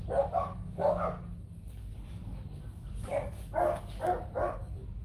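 Bac Ha dogs giving short barks and yips: a quick run of about four near the start, then another run of several about three seconds in.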